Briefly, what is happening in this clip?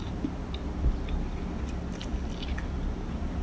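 Close-miked eating of instant curry noodles: chewing and slurping, with scattered short clicks and a few brief louder mouth noises, over a low steady hum.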